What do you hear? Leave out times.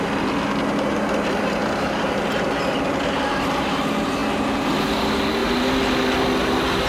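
Huina radio-controlled toy excavator working, its electric motors whining in stretches, the pitch shifting as the boom, bucket and tracks move under load in wet sand.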